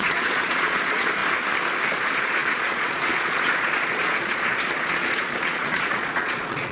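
Audience applauding: many hands clapping together, starting all at once and tailing off near the end.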